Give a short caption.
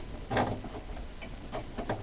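Plastic zip ties being threaded and pulled through holes in a computer case to mount a fan.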